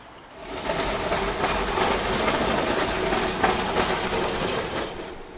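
A vintage W-class tram passing close by: a loud, steady running rumble of its wheels on the rails and its traction gear, with a few clacks over the track. It builds up about a second in and dies away near the end.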